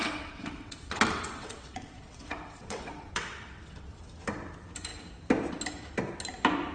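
Ratchet with a 12 mm extended socket clicking and clinking against metal in short, irregular strokes, some clinks ringing briefly, while working loose a clutch master cylinder mounting bolt.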